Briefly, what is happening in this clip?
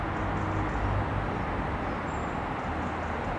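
Outdoor city ambience: a steady hum of distant traffic, with a few faint high chirps now and then.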